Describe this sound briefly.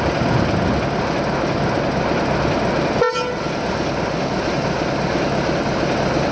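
Commonwealth Railways diesel locomotive's engine running loudly and steadily as the loco moves along the track.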